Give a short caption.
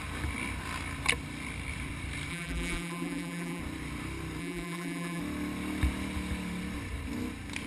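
Can-Am Outlander ATV engine revving up and down under race load, with repeated rises and falls in pitch and frequent thumps and wind buffeting on the microphone.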